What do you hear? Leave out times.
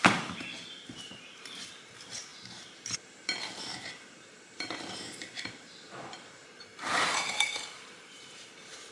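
Knife and spoon knocking and clinking against crockery as fruit is cut in a bowl and a pie filling is spread in a baking dish: scattered knocks.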